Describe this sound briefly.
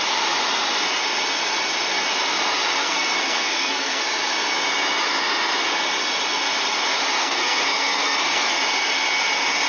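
Heat gun blowing hot air steadily to shrink heat-shrink tubing onto a bicycle seatpost.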